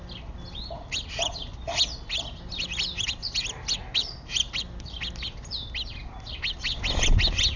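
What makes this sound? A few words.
finch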